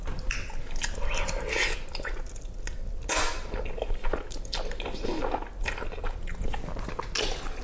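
Close-miked eating of noodles: wet chewing and lip smacking with many small clicks. There is a sharp, louder click about three seconds in, the loudest sound, and another near the end.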